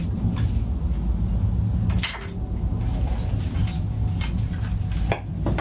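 Motorcycle wiring loom being worked out of a steel frame by hand: rustling wires with scattered metallic clicks and knocks, the sharpest about half a second in, just after two seconds and near the end, over a steady low hum.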